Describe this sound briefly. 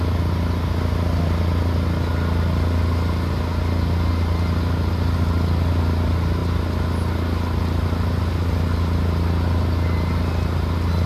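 Large diesel engine running steadily at constant speed, a deep unbroken drone, typical of the concrete pump truck and mixer trucks on a concrete pour.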